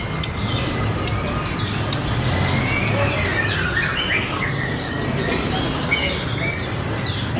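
Many caged songbirds chirping and calling over one another, in quick short chirps and whistled slurs, over a steady low background rumble.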